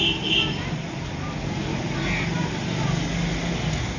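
A steady low engine drone runs throughout, with two brief high chirps near the start.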